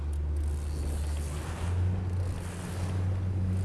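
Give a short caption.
Motorboat engine running under way.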